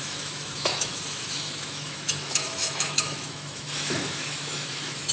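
A few light clinks of a metal spoon against a steel mixing bowl of pancake batter, over a steady hiss and a low hum.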